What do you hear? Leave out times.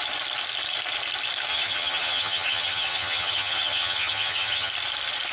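Slices of hanwoo (Korean beef) sirloin frying in olive oil in a pan, a dense crackling sizzle that grows steadily louder as the pan heats and the meat sears on its first side.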